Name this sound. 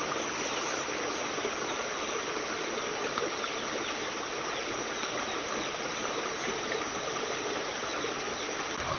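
stream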